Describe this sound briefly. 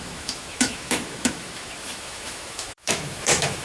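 Hammering.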